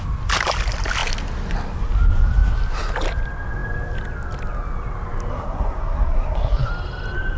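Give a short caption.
A faint siren wailing.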